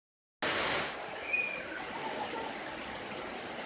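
Heavy rain pouring steadily, starting about half a second in. It is louder and hissier for the first two seconds, then settles to a steady lower hiss.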